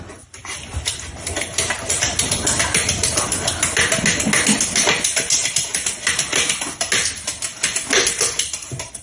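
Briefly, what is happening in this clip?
Pomsky puppy lapping and splashing water in its water bowl.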